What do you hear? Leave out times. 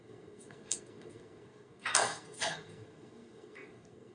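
Hands tapping and brushing against each other and against clothing as a person signs: scattered soft clicks.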